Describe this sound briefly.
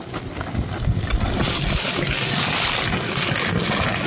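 Woven plastic sacks rustling and crinkling as they are filled with apples and handled.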